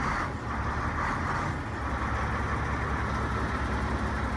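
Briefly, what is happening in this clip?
Mack E7 straight-six turbodiesel idling steadily, still cold after a cold start, heard from inside the truck's cab.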